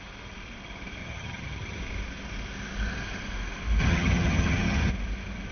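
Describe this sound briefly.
Motorcycle running in slow traffic, with road noise and wind rumbling on the camera's microphone.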